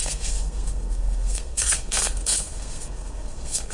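A deck of Mystical Wisdom oracle cards being shuffled by hand: a string of quick, irregular papery flicks and riffles.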